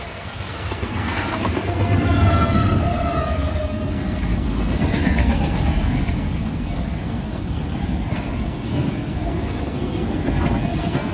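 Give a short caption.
Freight train cars rolling past at close range.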